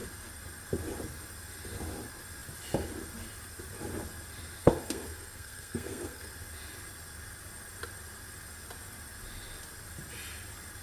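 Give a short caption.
Long wooden spoon stirring a thick sesame-and-hazelnut paste in a large aluminium pot, knocking and scraping against the pot's wall at irregular intervals over a steady hiss.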